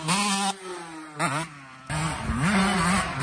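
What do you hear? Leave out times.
Dirt bike engine revving up and down repeatedly while riding off across a field.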